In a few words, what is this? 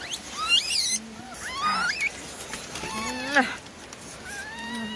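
monkey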